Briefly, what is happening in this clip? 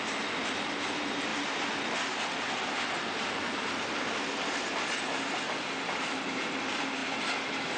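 Freight train of tank, flat and covered sliding-wall wagons rolling past at speed close by: a steady, unbroken noise of steel wheels running over the rails.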